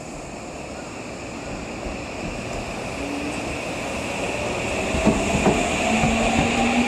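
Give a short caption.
Tokyu 2000 series electric train pulling out of the station.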